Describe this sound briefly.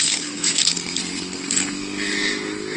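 Motorcycle engine running steadily.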